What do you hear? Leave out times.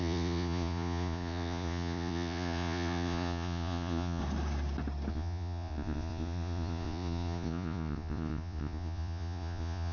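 Bobcat compact track loader's diesel engine running steadily.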